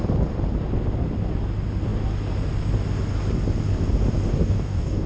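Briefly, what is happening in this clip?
Wind rushing over a camera microphone on a moving touring motorcycle, over the steady low drone of its engine at cruising speed.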